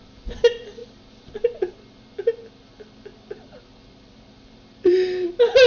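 A man laughing helplessly: short, squeaky gasps and wheezes with pauses between, then a loud, long, high laugh near the end whose pitch slides slowly down.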